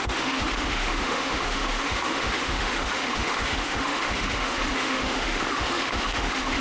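Water pouring and splashing into a tank: a steady, even rush that begins suddenly.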